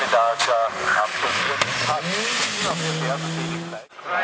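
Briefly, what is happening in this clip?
A hillclimb race car's engine revving hard up and down through the gears, with several sharp exhaust backfire cracks on and off the throttle.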